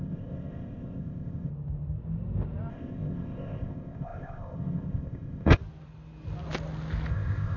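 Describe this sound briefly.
Engine of a Kantanka limousine tricycle running with a steady low drone as it moves slowly.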